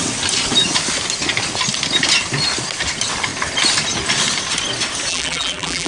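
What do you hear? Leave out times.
Horse-drawn New Holland side-delivery hay rake rattling and clicking as its ground-driven reel turns through the cut hay, growing slightly fainter as it moves away.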